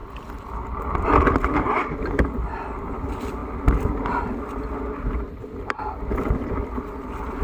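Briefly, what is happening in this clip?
KTM EXC enduro dirt bike's engine running as it is ridden along a rough dirt trail, the throttle opening and closing so the sound swells and drops, with frequent knocks and rattles from the bumps. It begins after a brief silence.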